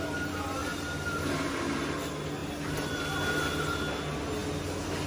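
Steady machinery hum with a constant low drone. A higher whine comes and goes twice.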